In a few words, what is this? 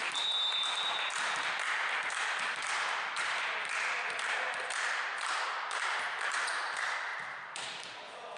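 clapping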